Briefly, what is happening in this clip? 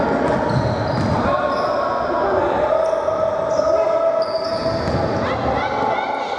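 Basketball being dribbled and bouncing on a hardwood gym floor, with voices echoing in a large hall.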